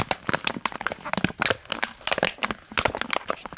Crushing an empty plastic bottle